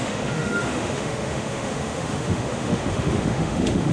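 A police pickup truck driving past, its engine and tyres running steadily.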